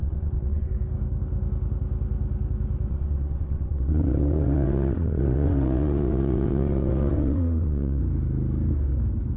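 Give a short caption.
ATV engine running at a steady speed.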